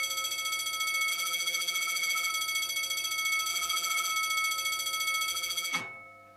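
Railway level-crossing bell ringing continuously, its rapid strokes blurring into one steady trembling ring. It cuts off about five and a half seconds in, and the ring fades away over the next second.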